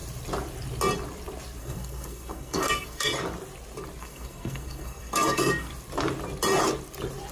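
Onion-tomato masala with ground spices sizzling in oil in a pot while being stirred and fried. The spoon scrapes and clinks against the pot about six times, and the louder strikes ring briefly.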